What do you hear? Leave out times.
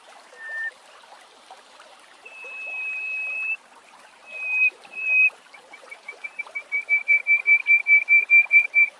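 Greater hoopoe-lark singing.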